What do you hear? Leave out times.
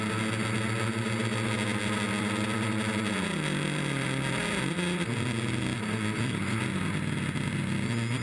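Gaui quadcopter's electric motors and propellers droning, heard close from the camera on board. The pitch wavers up and down as the motor speeds change, with a few sharp dips.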